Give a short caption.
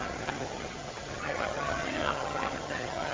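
Mostly voices talking over the fight, in the manner of broadcast commentary.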